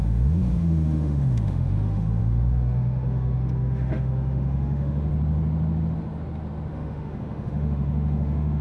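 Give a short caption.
Single-turbo RB26 straight-six of a Nissan Skyline GTR, heard from inside the cabin, driving off.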